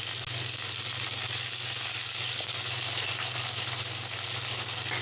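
Freshly added chopped onions sizzling in hot oil in a clay pot, with a wooden spatula stirring and ticking against the pot now and then. A steady low hum runs underneath.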